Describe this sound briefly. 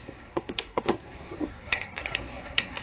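Irregular light clicks and taps of hand tools, a socket and extension being handled and fitted to the belt tensioner bolt, with a couple of louder knocks.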